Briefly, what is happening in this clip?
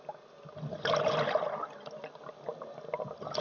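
Scuba diver breathing through a regulator underwater.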